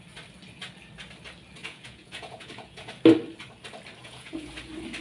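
Scattered light ticks, a single sharp knock about two and a half seconds in, and a low cooing bird call near the end.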